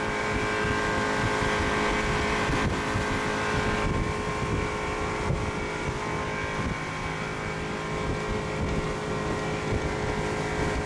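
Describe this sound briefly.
Boat engine running steadily, with wind buffeting the microphone.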